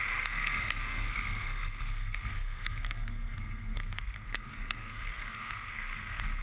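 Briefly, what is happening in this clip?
A car driven hard on soaked pavement: a steady loud rush of tyre spray and wind, with the engine running underneath, its pitch rising and falling.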